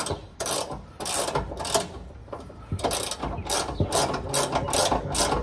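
Hand ratchet wrench clicking in short repeated strokes, about two a second and a little quicker near the end, as a bolt on a car's transmission is worked from underneath.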